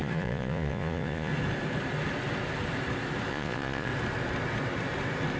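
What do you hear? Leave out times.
Jet engine and airflow noise heard from inside a Blue Angels jet's cockpit in formation flight: a steady, loud rumble with a faint thin whine above it.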